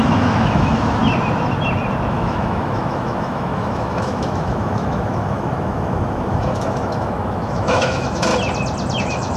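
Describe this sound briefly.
Outdoor ambience with a steady rushing background.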